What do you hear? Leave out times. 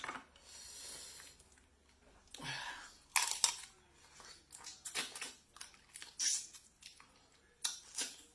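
Close-up eating sounds of a seafood boil: snow crab shells cracking and snapping as they are bitten and pulled apart, with chewing and sucking, in irregular clusters of sharp clicks. A faint low hum lies underneath.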